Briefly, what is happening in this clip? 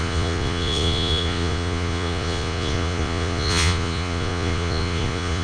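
Steady low rumble of road traffic.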